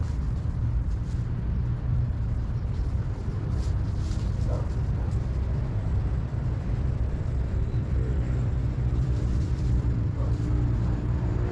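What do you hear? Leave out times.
A dog barking in short, separate barks, in two runs.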